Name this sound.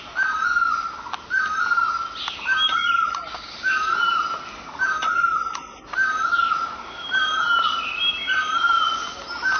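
bird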